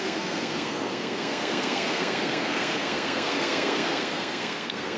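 Surf breaking and washing up on a sandy beach, a steady hiss of waves with wind on the microphone.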